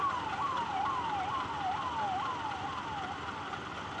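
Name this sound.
siren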